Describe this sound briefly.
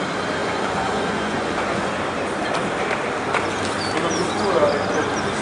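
Steady city road traffic noise from passing cars and trucks.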